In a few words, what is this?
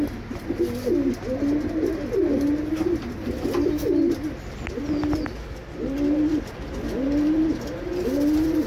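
pigeon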